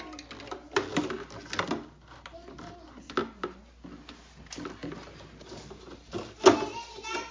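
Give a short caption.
A young child's voice babbling and calling in a small room, mixed with scattered clicks and knocks of handling.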